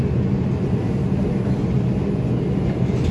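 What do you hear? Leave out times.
Steady low rumble of an R142 subway train running on elevated track, heard from inside the car.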